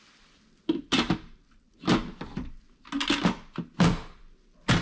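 Instant Pot pressure cooker lid being set on the pot and twisted shut: about half a dozen sharp plastic-and-metal clunks and clacks, some in quick pairs.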